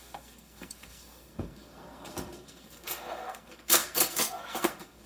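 Metal cutlery clattering in a kitchen drawer as it is rummaged and a table knife picked out, loudest in a burst of sharp clinks about three and a half seconds in, after a couple of single knocks.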